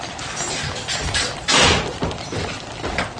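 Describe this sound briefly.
A few sharp knocks over a faint steady hiss.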